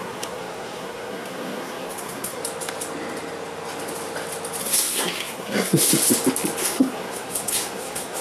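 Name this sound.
dog paws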